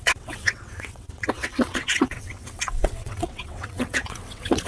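Close-up eating sounds: chewing and lip-smacking, with wet squishing as a hand mixes rice and curry on a plate, heard as a run of short, irregular smacks and clicks.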